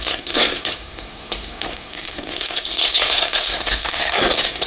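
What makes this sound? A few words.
card pack wrapper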